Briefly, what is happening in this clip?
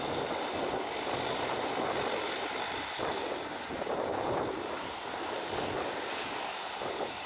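Twin jet engines of a Boeing 737 at takeoff power through the takeoff roll and climb-out: a loud, steady rushing noise with a thin, steady high whine over it.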